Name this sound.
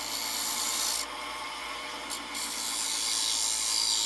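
wood lathe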